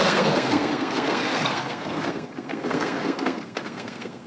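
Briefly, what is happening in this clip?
Hornby HO-scale Percy model locomotive running fast on the track, its small electric motor whirring and wheels rattling on the rails.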